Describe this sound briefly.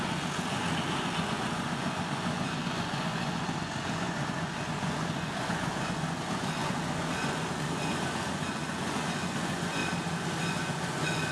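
Diesel locomotive approaching on street-level track, its engine giving a steady low drone.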